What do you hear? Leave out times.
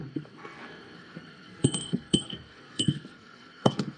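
Steel roller pins and star of a Bobcat hydraulic drive motor's geroler section clinking against the metal parts as they are pulled apart and set down.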